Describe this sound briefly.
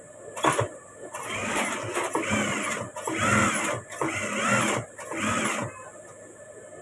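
Industrial single-needle lockstitch sewing machine stitching a shirt collar in short runs, the motor's pitch rising and falling with each run.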